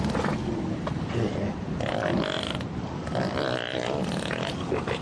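Elephants rumbling and growling in several short calls over a noisy background, in a stand-off between a captive elephant and a wild elephant.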